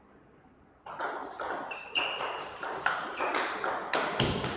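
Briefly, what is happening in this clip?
Table tennis ball clicking off bats and table.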